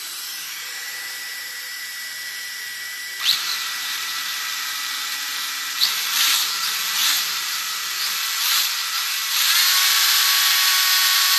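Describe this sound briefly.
Electric RC car's motor and drivetrain revving under throttle.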